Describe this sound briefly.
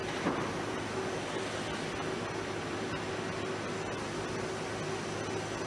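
CNC plate drilling machine's spindle drilling a hole in metal plate with a twist drill. It makes a steady whirring noise with a constant tone.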